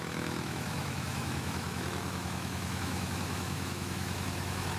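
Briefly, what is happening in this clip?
A North American Harvard trainer's Pratt & Whitney R-1340 nine-cylinder radial engine idling as the plane taxis, a rapid, even throb.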